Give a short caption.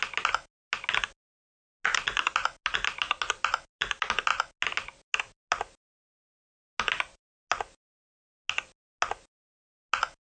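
Typing on a mechanical keyboard: bursts of rapid keystrokes with short pauses between them.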